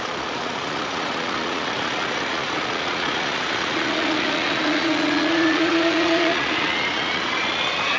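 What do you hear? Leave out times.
Gulfstream G600 business jet's twin turbofan engines running up for takeoff: a steady jet rush.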